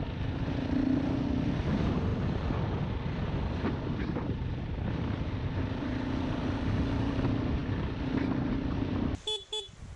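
Dirt bike engine running under way, heard up close from the rider's own machine, its note steady with small rises and falls. The engine noise drops away abruptly near the end as the bike stops.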